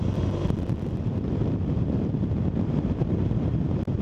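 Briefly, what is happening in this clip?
BMW R1200RT flat-twin motorcycle engine running under way, heard from a camera mounted on the bike, as the bike gathers speed.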